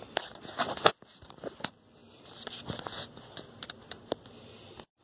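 Kittens moving about on a hardwood floor and among curtains: irregular light taps, clicks and rustling, twice broken by a brief gap.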